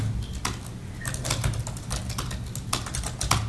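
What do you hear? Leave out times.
Typing on a MacBook laptop keyboard.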